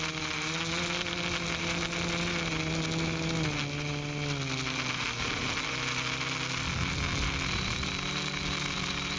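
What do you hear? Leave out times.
Electric motor and propeller of an FPV model aircraft, heard from its onboard camera: a loud, steady whine whose pitch rises and falls as the throttle changes, over a constant rush of air.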